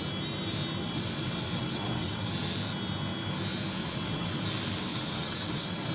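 A steady high-pitched buzz with a low hum beneath it, unbroken throughout.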